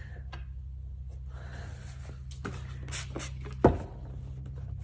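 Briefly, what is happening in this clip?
Fingers rubbing hide glue into loose wood veneer.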